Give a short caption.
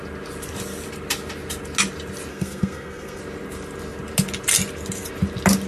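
Scattered small clicks and taps of tools and parts being handled during a phone repair, over a steady low hum.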